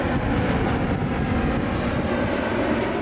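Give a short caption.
Jet airliner engines: a steady rushing noise with a faint high whine.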